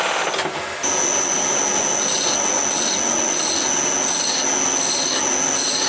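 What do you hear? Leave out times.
Metal lathe cutting a cast iron workpiece.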